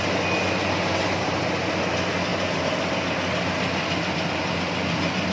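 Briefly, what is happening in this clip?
Compact rice combine harvester running steadily while cutting and threshing in the paddy: a continuous, even engine-and-machinery drone.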